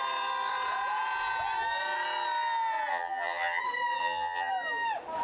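A crowd cheering a toast: many voices holding one long shout together, several sliding down in pitch as they trail off. It cuts off abruptly near the end.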